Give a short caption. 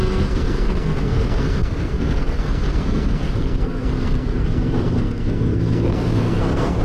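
Motorcycle engine running while riding on the road, with wind rush.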